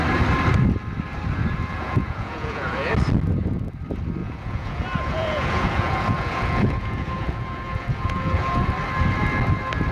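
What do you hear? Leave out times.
Lifted mud trucks' engines running hard.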